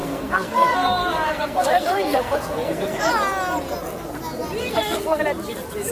Mont-Saint-Guibert, Belgique - Soapbox race
Soapbox race in Mont-St-Guibert, the very beginning of the race.
Mont-Saint-Guibert, Belgium, 13 September 2015